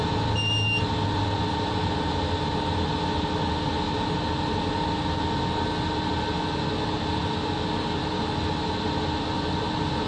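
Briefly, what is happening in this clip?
Steady running noise inside the cab of a VL80 electric locomotive hauling a freight train: a hum with several steady tones.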